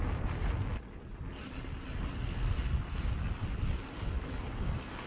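Wind buffeting the microphone of a camera on a mountain bike riding a dirt trail, a steady low rumble that eases briefly about a second in.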